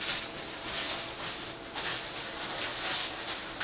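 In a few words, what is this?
rustling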